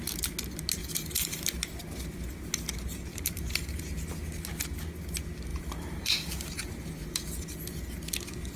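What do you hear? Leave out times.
Plastic action figure being handled and posed by hand.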